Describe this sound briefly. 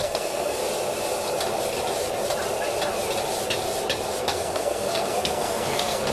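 Fried rice being stir-fried in a wok over a gas flame: a metal ladle scraping and clanking against the wok many times over a steady hissing rush of the burner and frying rice.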